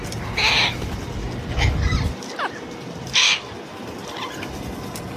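Amazon parrots calling: two harsh squawks, one about half a second in and another past three seconds, with a few short falling whistles between them.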